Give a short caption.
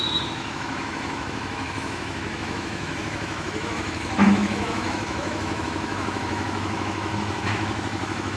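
A steady low engine hum.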